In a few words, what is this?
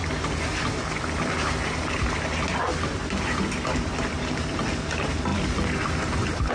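frying pan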